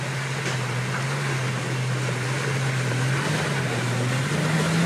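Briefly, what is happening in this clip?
Off-road 4x4's engine running steadily.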